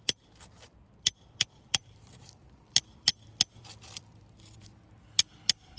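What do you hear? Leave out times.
A flat metal pry bar worked under three-tab asphalt shingle tabs to break their seal: sharp clicks and taps in irregular clusters.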